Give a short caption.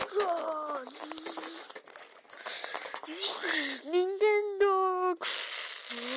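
A high-pitched human voice making wordless sounds: gliding calls and cries broken up by breathy hisses and puffs.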